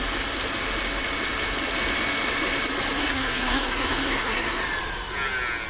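KitchenAid tilt-head stand mixer running on high, its wire whip beating egg-yolk buttercream as pieces of butter go in: a steady motor whine over a whisking hiss. Near the end the whine drops in pitch as the mixer slows.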